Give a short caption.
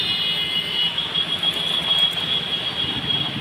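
Road traffic heard from a moving two-wheeler: a steady hum of engines and tyres, with a thin, high, steady whine over it.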